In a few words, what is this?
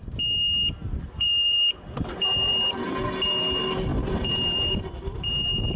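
crossing alarm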